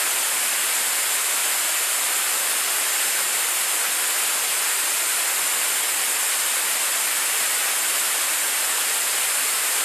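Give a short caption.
Staged-combustion kerosene–liquid-oxygen rocket engine firing at steady state during a long-duration test burn: a loud, constant, unbroken rushing hiss, heavy in the highs with almost no deep rumble.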